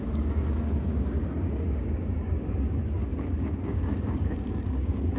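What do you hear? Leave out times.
A field of Tour Modified race cars' V8 engines running together as the cars lap the oval: a loud, steady, heavy engine drone with no clear single pass standing out.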